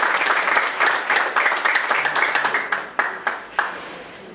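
Small audience applauding: dense clapping that thins out to a few scattered claps and dies away about four seconds in.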